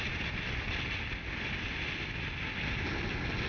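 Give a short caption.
Strong gusting wind rushing through frost-covered bare treetops, with wind buffeting the microphone in a low rumble.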